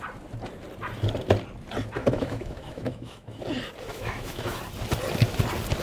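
Handling noise on a hang glider's mounted camera: irregular knocks, rustling and rumble as the wing is handled on the ground, with a hand grabbing the camera near the end.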